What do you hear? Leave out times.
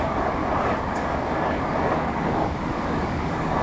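Running sound of a JR West 225-0 series electric multiple unit heard from inside the passenger car at speed: a steady rumble of wheels on rail.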